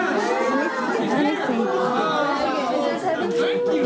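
Several people talking over one another, indistinct group chatter with no single clear voice; one voice draws out a long held sound near the end.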